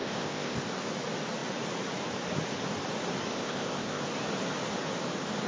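Ocean surf breaking and washing up on a sandy beach: a steady, even rush of water noise.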